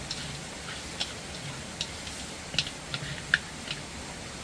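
Irregular light clicks and taps, several seconds apart at first and closer together near the end, over a steady low hum.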